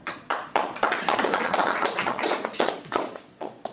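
Audience applauding: a few separate claps, then dense clapping that thins out and stops just before the end.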